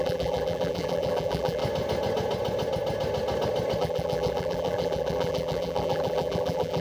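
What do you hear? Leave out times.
Small fishing boat's engine idling steadily with a fast, even beat.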